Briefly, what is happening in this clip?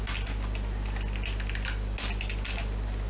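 Computer keyboard typing: faint, irregular keystrokes, a few louder taps among them, over a steady low electrical hum.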